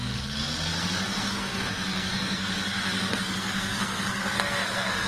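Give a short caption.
Heavy diesel engine running steadily.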